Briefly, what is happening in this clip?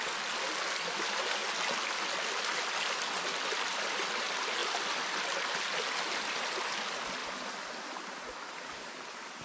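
Mountain stream rushing through a rocky gorge.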